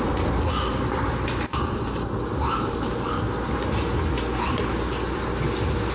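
Steady, high-pitched drone of forest insects, with a few short faint crackles from the leaf litter.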